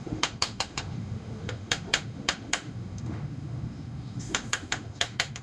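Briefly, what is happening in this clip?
Sharp metallic taps and clinks of hand tools on metal steering box parts, coming in quick clusters of two to five at irregular intervals, over a low steady background hum.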